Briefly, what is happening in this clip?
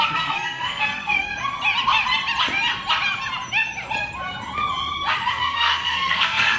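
A litter of six- to seven-week-old German Shepherd puppies yipping and barking together, many short high-pitched yips overlapping without a break, as they chase after a running handler.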